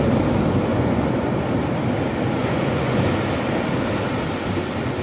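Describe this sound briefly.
Ocean surf breaking and washing up a flat sandy beach.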